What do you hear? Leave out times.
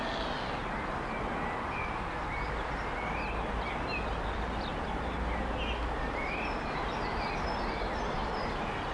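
Small birds chirping and calling repeatedly, in short scattered notes over a steady outdoor background noise.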